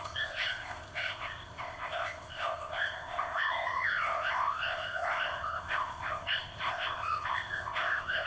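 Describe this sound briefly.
A pack of beagles in full cry, running a rabbit: many overlapping yelps and bawls going on without a break.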